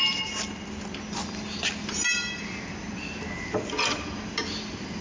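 Scattered metal clicks and taps of hand tools on a stripped-down Cummins KT1150 engine block as its timing cover is worked loose, with one ringing clink a little after two seconds. A steady hum runs underneath.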